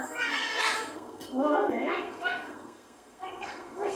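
Small children's voices, short calls and squeals as they play, with a single sharp knock about two seconds in.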